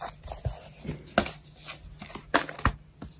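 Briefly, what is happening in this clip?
A vinyl LP being handled and slid into a white paper inner sleeve: faint paper rustling and sliding with scattered light clicks and a couple of sharper knocks.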